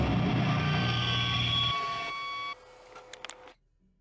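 Final hit of a grindcore drum take ringing out: cymbals and drums decay, most of the sound stops about two seconds in, and a thinner ring lasts almost a second longer. A few light clicks follow before the sound cuts off.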